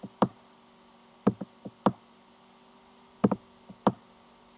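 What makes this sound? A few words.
computer clicks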